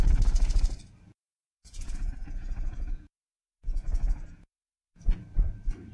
dh flutter collection
I took a plastic ruler and went crazy with it in front of my microphone.